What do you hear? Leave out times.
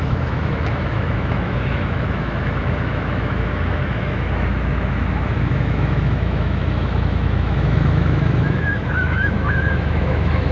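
Car engine and tyre noise heard from inside the car: a steady low rumble as the car turns around on the road.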